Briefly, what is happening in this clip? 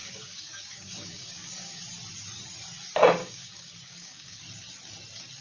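Diced vegetables and peanuts softly sizzling in oil in a kadai on the stove, a steady faint hiss.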